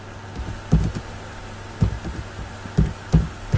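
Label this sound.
computer keyboard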